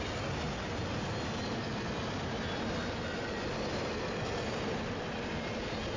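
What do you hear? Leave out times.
Double-stack container and trailer cars of a CSX intermodal freight train rolling past: a steady, loud rumble and clatter of steel wheels on rail.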